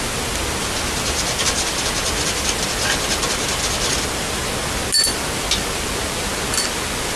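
Fingertip rubbing flour through a fine wire-mesh sieve: a soft, rapid scratching over a steady hiss, with a sharp click about four and a half seconds in and two fainter ticks after it.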